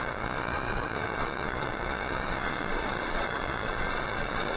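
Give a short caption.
Steady rushing roar of a waterfall about seven metres high.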